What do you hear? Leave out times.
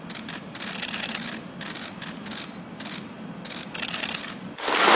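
A large crowd of soldiers applauding steadily.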